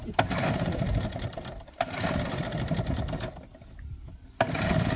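Small two-stroke outboard motor running, its sound twice dropping away and coming back suddenly.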